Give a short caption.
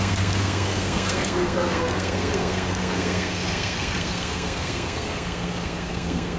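A car on the road.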